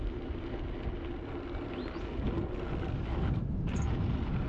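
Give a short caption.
Mountain bike rolling along a dirt bush trail: a continuous rumble and rattle of tyres on the ground and the bike's frame.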